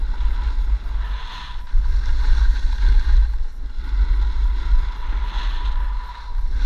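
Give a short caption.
Wind buffeting an action camera's microphone as a snowboard runs downhill, with the board's edge scraping and hissing over the snow in surges as it turns.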